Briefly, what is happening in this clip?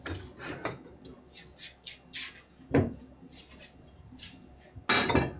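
Glazed Bolesławiec stoneware pieces clinking and knocking against one another and the wooden shelves as they are picked up and set down, in irregular clusters.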